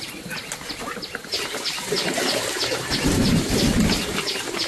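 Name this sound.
duckling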